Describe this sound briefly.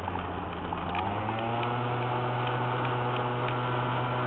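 Small vehicle's engine heard from inside the cab, running steadily under load on an uphill climb.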